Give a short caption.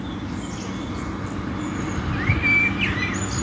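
Small songbirds chirping and singing in busy bursts, with quieter gaps, over a steady low background hum.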